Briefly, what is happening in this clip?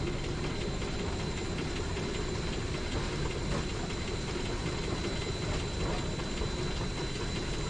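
Steam locomotive running along the track, picked up from outside the cab: a steady rumble with a faint steady high whine.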